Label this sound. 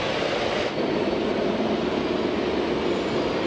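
RC truck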